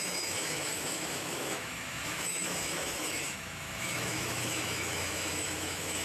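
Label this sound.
welding arc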